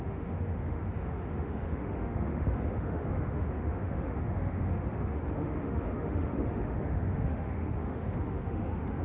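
Steady low rumble of outdoor city ambience, with no distinct events.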